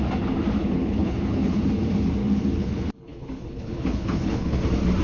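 A moving passenger train running, heard in the gangway between carriages: a steady low rumble. About three seconds in it cuts out abruptly, then fades back up.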